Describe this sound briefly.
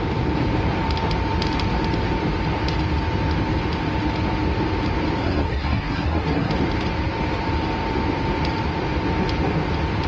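JR 205-0 series electric multiple unit running at speed, heard from inside the car: a steady motor whine over the rumble of the wheels and running gear.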